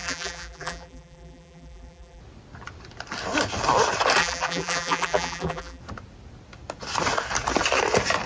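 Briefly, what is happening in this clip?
A small cardboard cartridge box handled in the hands.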